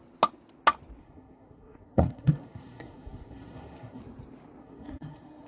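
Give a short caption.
Conch shell being struck to break it open and free the animal inside.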